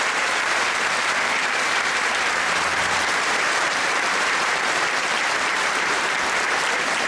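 Large congregation applauding steadily, dying away near the end.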